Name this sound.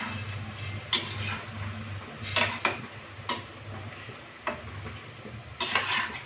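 frying pan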